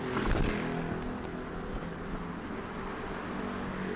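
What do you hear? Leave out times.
Street traffic noise with a motor vehicle's engine running close by, broken by several sharp knocks and rattles.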